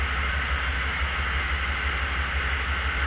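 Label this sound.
diesel locomotive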